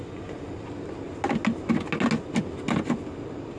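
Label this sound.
console tray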